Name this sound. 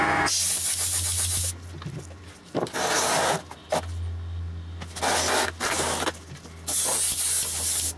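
airbrush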